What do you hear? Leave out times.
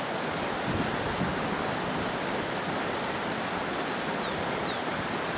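River water rushing steadily over rocks in a small rapid, an even continuous noise.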